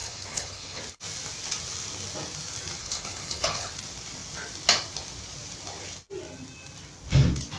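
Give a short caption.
Steady sizzling of chicken shawarma frying in a pan.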